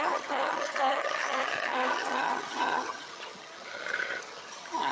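Galapagos sea lions barking in quick repeated calls, about two or three a second, as bulls chase and fight a rival over territory. The barking eases after about three seconds and starts again near the end.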